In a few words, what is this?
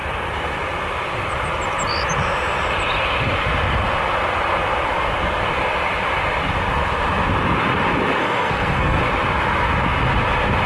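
jet engine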